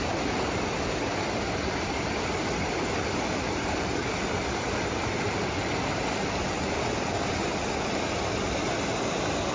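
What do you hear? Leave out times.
Creek water rushing steadily over rocks and a small waterfall.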